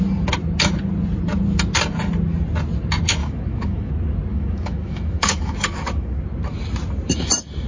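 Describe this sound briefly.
Irregular metallic clicks and taps of a small wrench working the purge plug on a stainless steel water pump's head.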